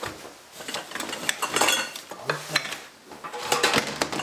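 Rummaging in a plastic storage crate: the lid and the gear inside, including metal gas canisters, knock and clatter in an irregular series of clicks as a bag of tent poles is pulled out.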